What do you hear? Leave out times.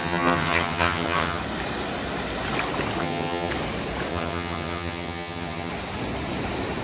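Small ocean waves breaking and washing up a sandy shore.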